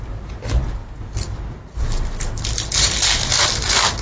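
Foil wrapper of a 2023 Topps Chrome Formula 1 hobby card pack being torn open and crinkled by hand. A few faint ticks come first, then crackly rustling from about halfway in, loudest near the end.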